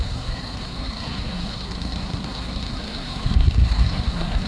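Wind rumbling on the microphone, with a stronger gust about three and a half seconds in.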